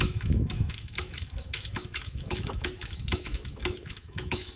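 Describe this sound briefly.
A hydraulic shop press pushing its ram down onto steel press sleeves to force a suspension bushing into a control arm. There are many irregular sharp metallic clicks and ticks.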